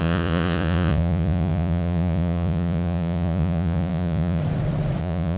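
Bunsen burner flame hissing steadily, stopping abruptly about half a second in and leaving a steady low hum.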